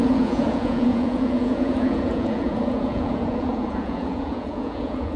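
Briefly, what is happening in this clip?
LNER Class 91 electric locomotive running with a steady loud drone and hum, its cooling fans and electrics giving a couple of steady tones.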